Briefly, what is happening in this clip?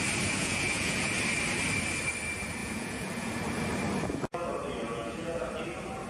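Shinkansen bullet train passing through a station at high speed. A steady rumble builds as it approaches.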